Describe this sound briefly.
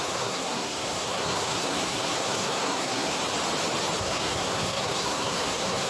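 Steady loud rush of a waterfall.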